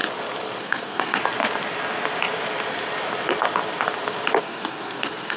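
Eastern chipmunk cracking and chewing seeds and nut pieces: irregular small sharp clicks, a cluster about half a second in and another, busier one from about three to four seconds in.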